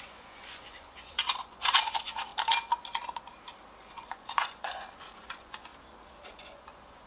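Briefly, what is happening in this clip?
Small metal parts clinking and scraping as a metal bowl is handled against a fitting on a Lister LR1 diesel engine.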